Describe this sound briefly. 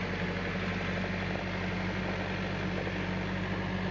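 Compact tractor's diesel engine running steadily at a constant speed as the tractor drives on gravel.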